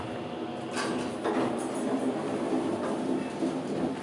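Schindler 330A hydraulic elevator's doors sliding open on arrival at a floor, the door operator running with some rattling clatter. A low hum stops just as the doors begin to move.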